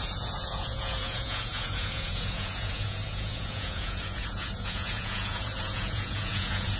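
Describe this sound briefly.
Garden hose spray nozzle spraying water over a bunch of freshly pulled radishes and their greens to rinse off the mud.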